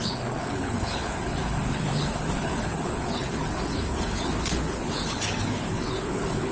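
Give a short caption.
Steady high-pitched insect chirring.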